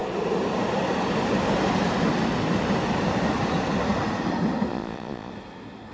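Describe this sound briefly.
A blue Dm7 diesel railbus approaching along the track, its sound slowly growing louder.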